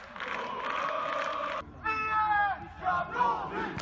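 Crowd of football supporters chanting together. It breaks off suddenly about two seconds in, and a single man's long shout follows, falling in pitch, then a shorter shouted call.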